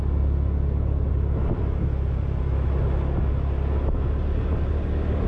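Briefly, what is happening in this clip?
Motor scooter being ridden along a road: steady engine and road noise with a heavy low rumble throughout.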